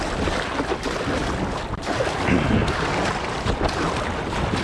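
Steady wind noise on the microphone mixed with ocean water splashing and rushing around a stand-up paddleboard as it is paddled out on the sea.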